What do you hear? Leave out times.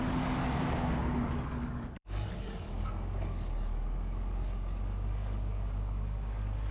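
Heavy diesel trucks, among them a Hino 22-wheel dump truck, driving past.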